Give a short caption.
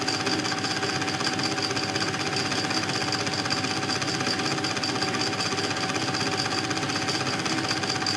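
Home-movie film projector running: a fast, even mechanical clatter with a steady whine, unchanging throughout.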